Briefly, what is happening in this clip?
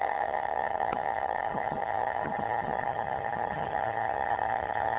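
Märklin HO-scale PA-1 model diesel locomotive running with a train of freight cars: a steady whirring hum of its motor and gears.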